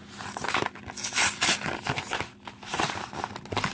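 Plastic blister packaging with a cardboard backing crinkling and crackling in irregular bursts as hands work at opening it.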